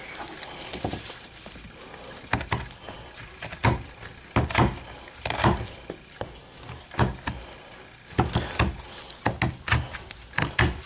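Hoof knife scraping and paring the horn of a horse's hoof in a series of short, sharp, irregular strokes, coming quicker in the second half, cleaning loose flaky horn out of the seat of corn.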